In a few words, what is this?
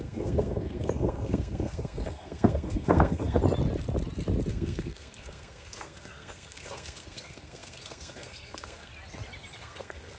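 footsteps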